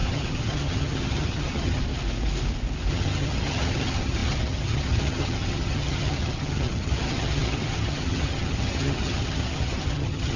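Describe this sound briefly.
Heavy rain drumming on a car's roof and windshield, heard from inside the cabin over the low rumble of the car and its tyres on the flooded road. The rain noise swells louder now and then.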